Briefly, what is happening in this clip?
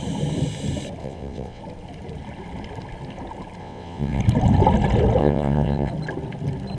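Scuba regulator breathing heard underwater: a short hiss on each inhale.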